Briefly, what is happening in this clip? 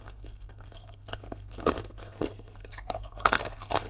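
Hard ice being bitten and chewed: a dense, irregular run of sharp cracks and crunches.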